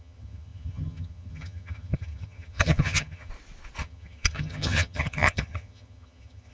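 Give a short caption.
Rustling, knocks and scrapes of hands and gear handling a freshly landed lake trout on the ice.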